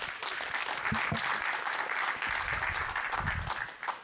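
Audience applauding, a dense patter of many hands that fades out at the end.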